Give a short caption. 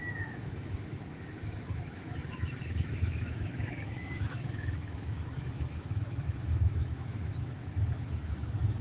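Diesel-hauled passenger train approaching the steel truss bridge: a low rumble that grows steadily louder as it nears.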